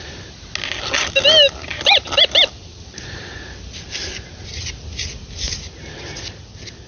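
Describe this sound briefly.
Minelab Gold Monster metal detector giving short rising-and-falling target tones as a scoop of soil is passed over its coil: the target is in the scoop.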